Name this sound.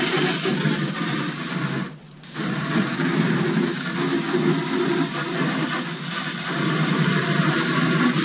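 garden hose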